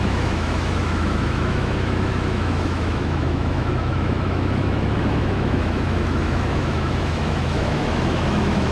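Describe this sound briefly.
Can-Am Renegade 1000 ATV's V-twin engine running steadily with a low drone while riding, with a rushing noise over it.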